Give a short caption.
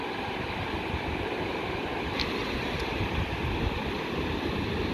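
Ocean surf breaking and washing up a sandy beach in a steady rush, with wind buffeting the microphone.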